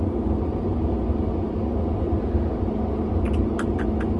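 Steady low background hum, with a quick run of about five clicks on a laptop about three and a half seconds in.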